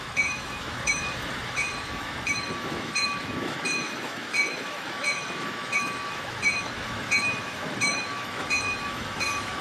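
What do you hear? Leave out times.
Nebraska Zephyr stainless-steel streamliner cars rolling past with a steady low rumble.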